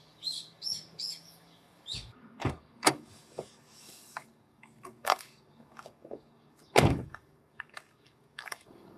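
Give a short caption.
Birds chirping in quick high runs of notes, with scattered sharp knocks and thumps.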